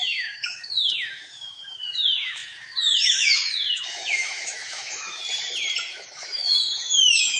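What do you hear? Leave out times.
Many short, high-pitched animal calls, each falling steeply in pitch, repeated in irregular runs throughout, with a few sharp clicks.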